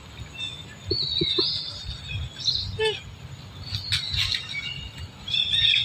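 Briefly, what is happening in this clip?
Birds chirping in short bursts throughout.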